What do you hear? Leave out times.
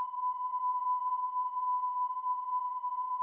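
Continuous television test tone sounding at one steady pitch and level alongside a colour-bar test card, the signal a channel sends while it is off the air.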